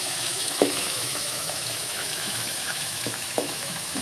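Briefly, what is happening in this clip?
Small fish dropped into hot oil in a steel kadhai and deep-frying: a loud sizzle that starts suddenly and slowly dies down, with a few sharp knocks along the way.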